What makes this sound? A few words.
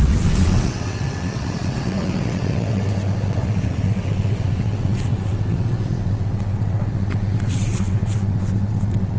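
car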